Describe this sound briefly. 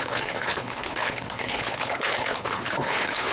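Plastic parts bags crinkling and rustling as they are cut open and handled, with scattered light clicks and knocks of plastic and metal parts.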